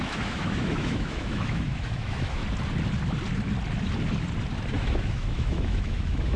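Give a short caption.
Wind buffeting the microphone over a steady rush of water along the hull of a Catalina Capri 22 sailboat moving under sail in strong wind.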